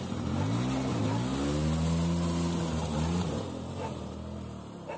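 Vintage scooter's small two-stroke engine revving as it pulls away: the pitch climbs twice in the first second or so, holds steady, then drops and fades as the scooter rides off.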